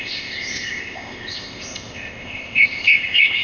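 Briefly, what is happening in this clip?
Small birds chirping and twittering.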